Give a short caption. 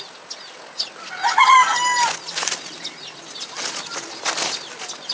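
Light rustling of leaves and scattered small clicks and knocks as freshly cut alagaw plants are handled and the phone is moved over them.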